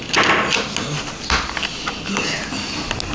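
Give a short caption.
Plastic clicks and knocks of a Nokia Lumia 510 and its plastic back cover being handled and snapped together on a table, with some rustling. There are about half a dozen sharp clicks.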